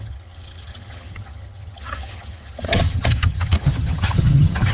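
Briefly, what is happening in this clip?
Water sloshing around an aluminium canoe as it glides in to shore.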